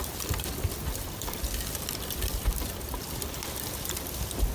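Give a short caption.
Lump charcoal burning in a portable steel mangal, giving off scattered, irregular faint crackles and pops as the coals burn down toward grilling heat. A low rumble runs underneath.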